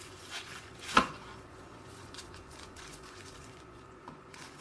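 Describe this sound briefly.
Knife slicing through the crisp panko crust of a deep-fried saury roll: faint crunching and crackling.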